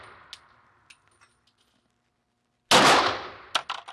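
A Star Super B pistol in 9mm Largo fires one shot about three seconds in, with a fading, ringing tail. Bright metallic clinks of spent brass casings landing follow the shot and also come through the fading end of the previous shot.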